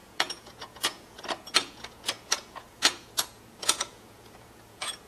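A metal wrench clicking, about three sharp clicks a second, as a bolt is tightened to hold the support arms at the base of a RIDGID 161 geared pipe threader. The clicks pause briefly about four seconds in, then resume.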